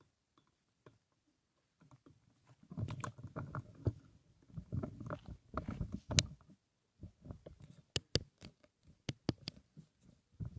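Footsteps crunching through dry fallen leaves on a gravel path. They start about two to three seconds in and come in uneven clusters of crackling, with sharp snaps and clicks in between.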